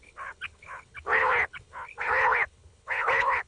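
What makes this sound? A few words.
quail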